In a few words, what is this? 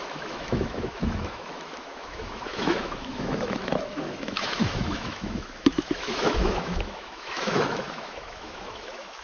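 kayak paddle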